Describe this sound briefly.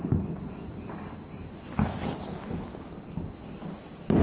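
Aerial firework shells bursting.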